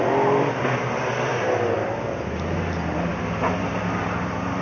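Off-road 4x4 race cars' engines running on the track, a low drone with the pitch shifting up and down, growing louder about halfway through.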